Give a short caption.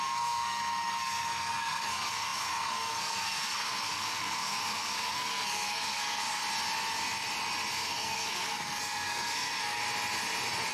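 Ilyushin Il-76T's four Soloviev D-30KP turbofans running at low power as the jet taxis past: a steady high whine over a rushing hiss.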